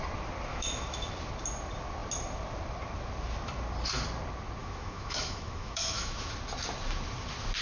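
Small steel machine parts being handled: a dial indicator and its holder being taken off a milling machine and a rotary table picked up. About eight scattered metallic clicks and light knocks, a few ringing briefly, the loudest near the end.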